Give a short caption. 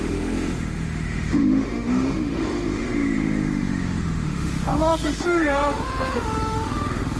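Kawasaki four-stroke single-cylinder dirt bike engine running under throttle as it is ridden.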